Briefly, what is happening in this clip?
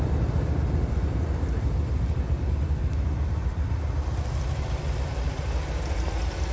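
Several old garden tractors, a John Deere 140 and a Case among them, idling together: a steady low engine rumble.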